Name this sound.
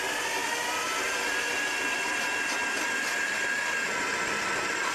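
ice auger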